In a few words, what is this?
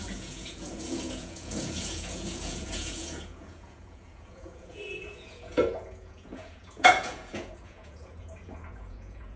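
water tap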